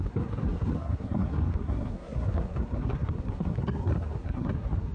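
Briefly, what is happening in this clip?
Wind buffeting the microphone on a moving motorcycle.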